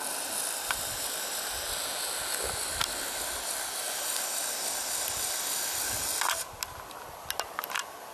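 Handheld camera handling noise: sharp clicks, a few single ones and then a quick cluster a little past the middle, over a steady hiss that drops quieter after the cluster.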